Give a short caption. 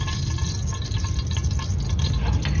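Chopped garlic sizzling in hot oil in a frying pan.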